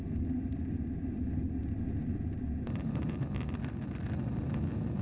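Jet airliner engines at takeoff thrust heard inside the cabin: a loud, steady low rumble. About three seconds in, a cut with a click brings the hissier cabin noise of the climb.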